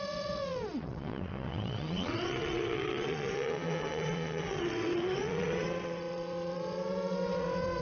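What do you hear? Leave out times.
Brother Hobby 2812 400kv brushless motors spinning Graupner 10x5x3 three-blade props on a 12S quadcopter, heard from its onboard camera: a whine that rises and falls in pitch with the throttle.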